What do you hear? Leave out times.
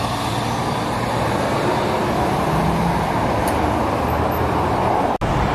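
City buses and car traffic driving past on a busy road, with engine hum and tyre noise.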